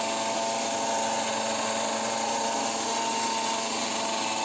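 Electric mixer grinder with a stainless-steel jar running steadily, a continuous motor whine over the rush of grinding.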